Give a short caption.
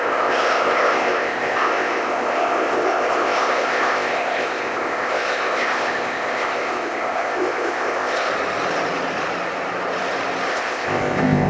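Track tamping machine running and working on the ballast: a loud, steady mechanical din with a steady hum.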